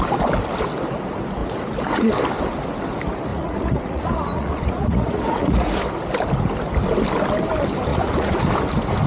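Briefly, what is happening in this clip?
Double-bladed kayak paddle dipping into river water stroke after stroke, with irregular splashes and water rushing along the hull.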